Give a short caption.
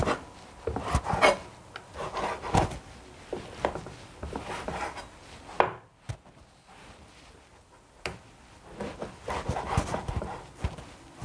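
Cleaver cutting raw chicken into cubes on a wooden cutting board: the blade knocks on the board at an uneven pace.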